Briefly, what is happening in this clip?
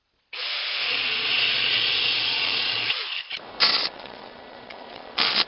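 Metalworking in a shop.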